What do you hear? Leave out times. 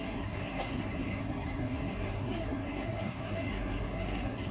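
A knife working through a raw chicken's leg joint, heard as a few faint soft clicks over a steady hum of kitchen equipment.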